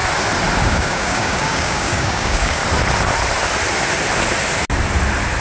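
Seljalandsfoss waterfall pouring into its pool: a steady, dense rush of falling water and spray. The sound cuts out for an instant about four and a half seconds in.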